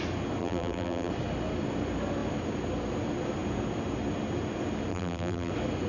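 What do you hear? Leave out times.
Parked ex-Nanao Line express electric train standing at the platform, its roof-mounted air conditioners and onboard equipment humming steadily.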